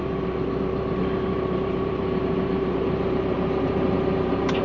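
Cat 316E excavator's diesel engine idling, heard from inside the cab: a steady hum with a steady whine over it, growing slightly louder. A light click near the end.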